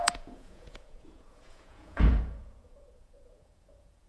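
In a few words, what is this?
thud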